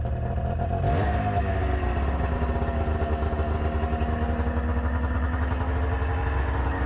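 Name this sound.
snowmobile engine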